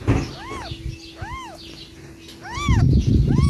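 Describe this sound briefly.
A cat mewing.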